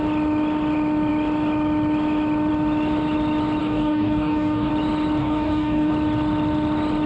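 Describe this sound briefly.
Electric motor and propeller of a Hawk Sky foam RC plane whining steadily, heard from a camera on the plane with wind rushing over the microphone.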